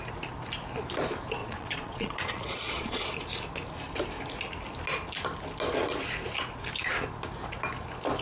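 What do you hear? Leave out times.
Spoons and chopsticks clicking and scraping against bowls as ramyeon is eaten, many short sharp clicks at an uneven pace with a few brief scrapes.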